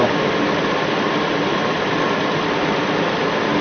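2007 Hyundai Sonata's 3.3-litre V6 idling steadily under the open hood with the A/C compressor engaged.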